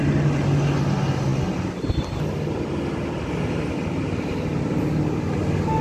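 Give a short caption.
Strong wind rushing over the microphone, over a steady engine drone.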